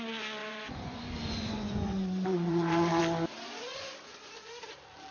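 Honda RA168E 1.5-litre twin-turbo V6 of a McLaren MP4/4 Formula 1 car running hard under load. Its note holds, then climbs to its loudest and cuts off abruptly about three seconds in. After that it is quieter and revs up again.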